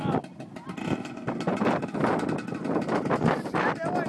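ATV engine running under load as the four-wheeler churns through a flooded mud hole, with muddy water splashing around it.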